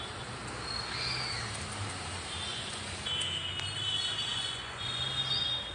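Outdoor background noise: a steady low rumble with short high chirping calls, one rising and falling about half a second in and a few more in the second half.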